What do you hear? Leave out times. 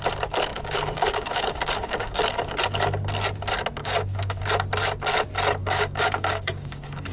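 Quarter-inch ratchet clicking rapidly as it is worked back and forth to undo an engine-cover fastener.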